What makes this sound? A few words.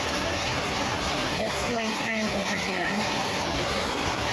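creek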